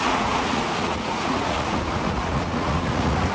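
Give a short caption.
Ocean surf breaking steadily, with wind rushing across the microphone.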